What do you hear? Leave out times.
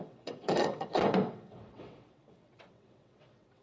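Metal clanks and clicks as an aluminium Wilwood master cylinder and its adapter plate are fitted against the firewall mounting studs.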